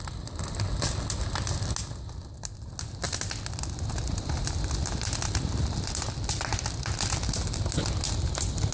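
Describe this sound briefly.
Wooden pallets and pine brush burning in an open fire, crackling with many sharp pops.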